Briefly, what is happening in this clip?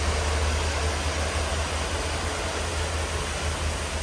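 Steady, unbroken rush of water falling down a waterfall.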